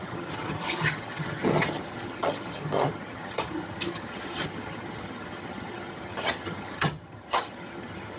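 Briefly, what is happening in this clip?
Sliding-blade paper trimmer cutting glitter craft paper into strips, with paper rubbing and sliding as the sheet is repositioned, and small clicks and taps.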